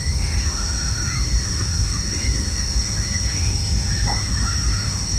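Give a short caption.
Steady high-pitched drone of an insect chorus, crickets.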